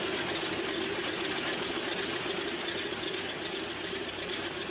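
Propeller airplane engine running, a steady drone.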